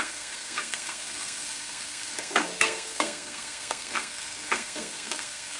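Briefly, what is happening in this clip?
Chopped onions and green chillies sizzling in oil in a nonstick kadai, stirred with a steel spatula that scrapes and taps the pan at irregular moments over a steady frying hiss.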